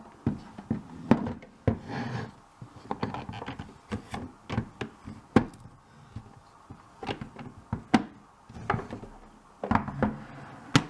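Hard plastic toy barbecue playset being handled: a string of sharp clicks, knocks and scrapes as the case is turned over, its folding plastic legs are snapped out, and it is set down on the table.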